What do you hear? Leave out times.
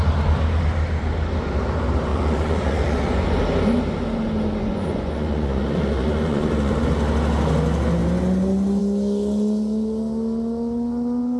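Road traffic passing with a heavy low rumble.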